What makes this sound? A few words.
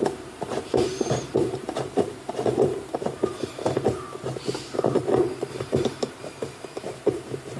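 screwdriver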